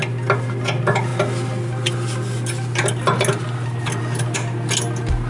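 Needle-nose pliers working a small steel cotter pin in a castle nut on the grinder's blade shaft: a string of irregular light metal clicks and ticks over a steady low hum.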